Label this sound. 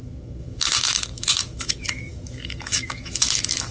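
clay shell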